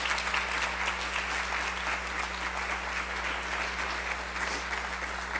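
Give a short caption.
Congregation applauding after a vocal solo.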